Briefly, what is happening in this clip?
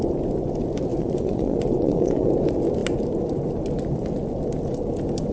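Wood fire crackling in a fireplace.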